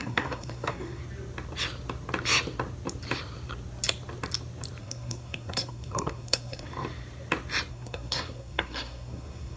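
Irregular light clicks and taps of hard plastic animal figurines being moved, pressed together and set down on a tabletop.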